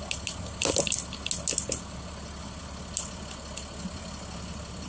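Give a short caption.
Vehicle engine idling, heard from inside the cabin as a steady low hum, with a dozen or so sharp clicks and taps scattered through the first three quarters.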